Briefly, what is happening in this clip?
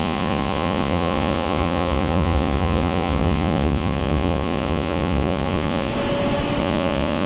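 Vehicle engine running with road noise while driving at a steady speed.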